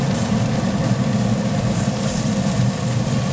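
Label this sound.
gas burner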